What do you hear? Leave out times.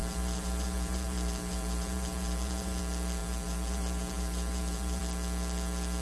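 Steady electrical mains hum from the sound system, a low hum with a buzzy edge.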